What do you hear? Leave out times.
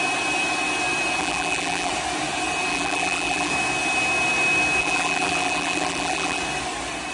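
Pet grooming blow dryer running steadily, blowing air into a dog's coat.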